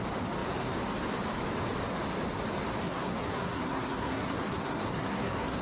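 Small cascade on a mountain creek: water spilling over rocks into a pool, a steady, unbroken rush.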